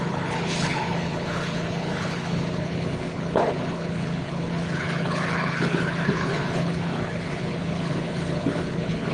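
A steady low motor hum, with one sharp knock just under three and a half seconds in.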